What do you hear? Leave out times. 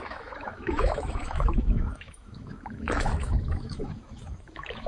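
Kayak paddle strokes: the blade dipping and splashing in the water several times, with water sloshing and dripping between strokes.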